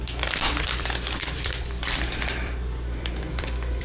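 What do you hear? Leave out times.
Crinkling and rustling of tea-bag packets being handled.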